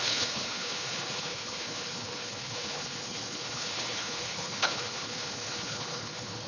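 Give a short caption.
Beef burger patties sizzling on the hot grates of a Yoder YS640s pellet grill as they are flipped with a metal spatula.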